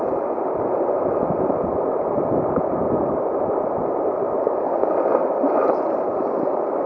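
Steady rush of flowing river water, with a few faint clicks.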